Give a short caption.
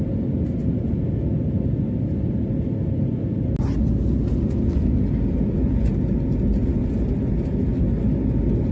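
Steady low road and engine rumble of a car driving, heard from inside the cabin.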